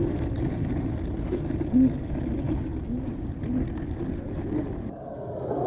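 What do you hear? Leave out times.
Skateboard wheels rolling over rough asphalt against a steady outdoor rumble.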